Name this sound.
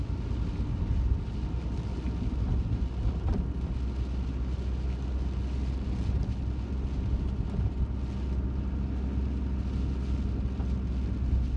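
rain on vehicle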